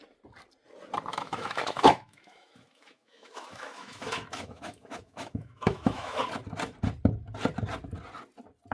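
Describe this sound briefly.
Wet plaster being smeared and scraped onto a concrete-block wall by hand and with a wooden float.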